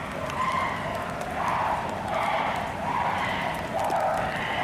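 Chimpanzees calling in a rhythmic series of repeated calls, about one every three-quarters of a second. There is a sharp knock about four seconds in.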